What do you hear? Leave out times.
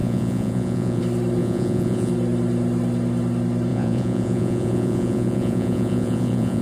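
Microwave oven running while it heats a whole apple.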